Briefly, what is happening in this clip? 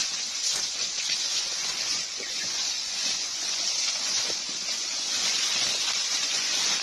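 A steady high-pitched insect chorus droning in tropical forest, with grass and leaves rustling and brushing as people push through dense undergrowth on foot.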